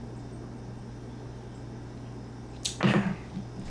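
A glass tumbler set down on a ceramic-tiled tabletop: a sharp knock about three seconds in, just after a faint tick. Before it there is only a low steady hum.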